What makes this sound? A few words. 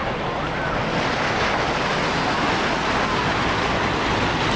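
ocean waves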